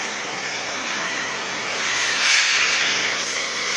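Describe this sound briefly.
Newspaper masking being peeled and torn off a bus's painted side panel.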